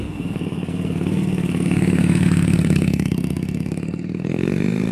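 2003 Honda VTX 1300's liquid-cooled V-twin engine running steadily, then revved so its pitch rises about four seconds in.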